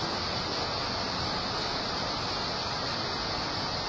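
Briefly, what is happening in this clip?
Heavy rain falling steadily, a dense even hiss, with the low rumble of street traffic and bus engines underneath.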